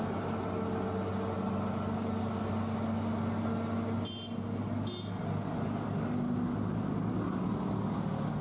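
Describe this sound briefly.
Heavy diesel trucks labouring up a steep hill, their engines running hard under load, with passing road traffic. A steady engine drone whose pitch shifts as the trucks climb.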